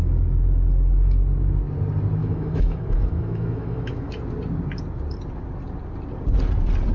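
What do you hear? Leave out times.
Car driving, heard from inside the cabin.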